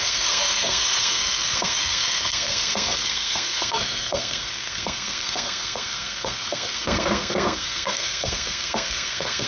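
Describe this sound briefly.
Stir-fried cauliflower rice with beaten egg sizzling in a hot wok while a wooden spoon stirs and scrapes, knocking against the pan.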